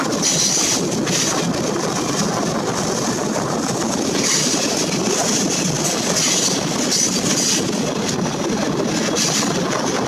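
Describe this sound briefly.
Passenger train coaches running at speed, heard through an open window: a steady rumble of wheels on rails and rushing air, with short high-pitched wheel squeals coming and going.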